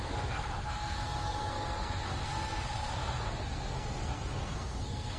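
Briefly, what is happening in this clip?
Small four-stroke engine of a motorized bicycle running steadily at cruising speed during its break-in run, under a heavy low wind rumble on the microphone.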